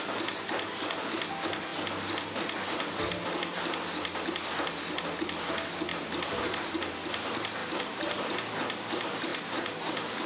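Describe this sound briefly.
Thread rolling machine running steadily with a fast, even repetitive rhythm as it rolls the spiral threads onto screw blanks.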